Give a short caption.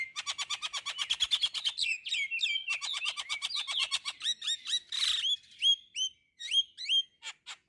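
A male Javan myna singing a loud, varied run of chattering and whistled phrases.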